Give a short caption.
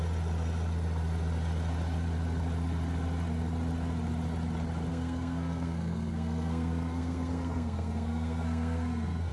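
Komatsu bulldozer's diesel engine running steadily under load.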